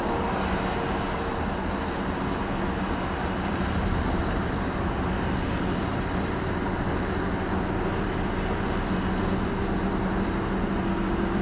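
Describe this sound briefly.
Steady road drone of a car cruising on a highway, heard inside the cabin: tyre and wind noise with a faint engine hum that drifts slowly in pitch.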